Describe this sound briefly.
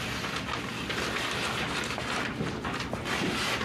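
Paper pattern sheets rustling and being torn as several people handle them, with scattered short crackles.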